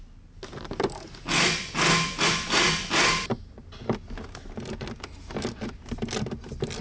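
A hand tool working the screws and plastic dash trim around the instrument cluster of an E70 BMW X5: four loud rasping strokes about one and a half to three and a half seconds in, then many small clicks and taps of tool and plastic.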